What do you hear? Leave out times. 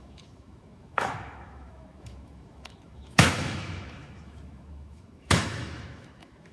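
Honor guards' ceremonial rifle drill: sharp, echoing knocks of rifles being handled and grounded and boots stamping on stone.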